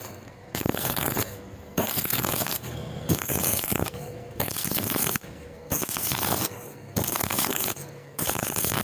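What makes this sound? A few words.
arc welder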